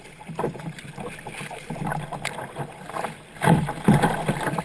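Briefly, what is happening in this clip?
Water splashing and washing against a sea kayak's hull under the paddler's strokes, coming in uneven surges.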